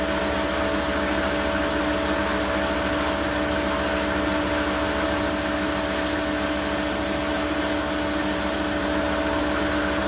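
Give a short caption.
Beko WTK104121W front-loading washing machine on its final spin, the drum turning at a steady speed with a steady motor whine over a rushing hiss.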